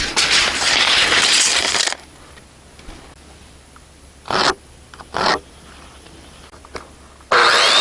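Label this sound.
circular saw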